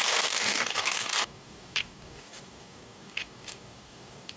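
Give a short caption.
Kitchen handling sounds.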